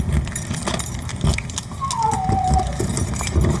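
Keys jangling and clicking in a front-door lock as it is unlocked. About two seconds in, a dog inside gives one high, falling whine lasting under a second, reacting to the key in the door.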